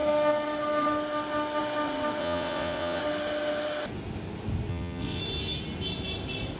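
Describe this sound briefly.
CNC router spindle running steadily with a whine made of several tones as its bit cuts grooves into a wooden panel.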